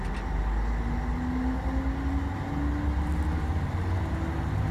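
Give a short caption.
City bus engine idling while the bus stands at a traffic light, heard from inside the bus.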